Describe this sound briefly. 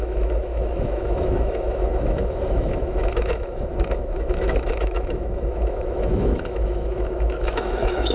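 Steady wind rumble and road noise on a handlebar-mounted action camera while cycling on city streets, with frequent small knocks and rattles from the bike and mount over the pavement.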